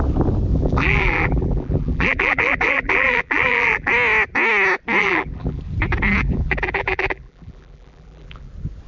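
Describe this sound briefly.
Wind buffeting the microphone.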